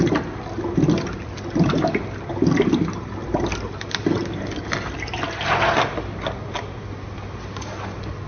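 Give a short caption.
Cooling water glugging from an inverted plastic jug through a bottle-neck funnel into the reservoir of an S&A CW-6100 water chiller, in a regular run of low gurgles.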